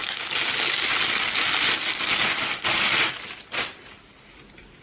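Clear plastic polybag crinkling and rustling as a clothing top is pulled out of it, with a few sharp crackles; it dies down after about three seconds, with one last short crackle.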